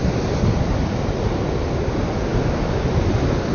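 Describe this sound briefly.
Wind buffeting the microphone over surf breaking on the beach.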